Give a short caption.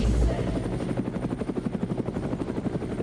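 Helicopter rotor chop.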